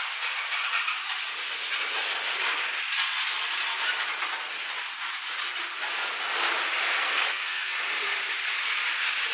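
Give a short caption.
Freight train of covered hopper cars rolling past at close range, with steady wheel-on-rail noise.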